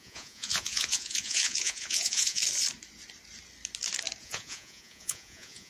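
Trading card pack wrapper being torn open and crinkled by hand: dense crackling for about three seconds, then a few scattered crinkles and a single sharp click near the end.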